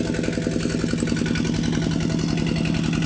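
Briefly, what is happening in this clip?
Kubota two-wheel walking tractor's single-cylinder diesel engine running steadily under load as it tills, with a fast, even beat.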